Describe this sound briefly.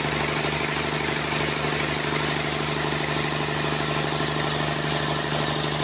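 Sawmill machinery running steadily with a constant mechanical hum.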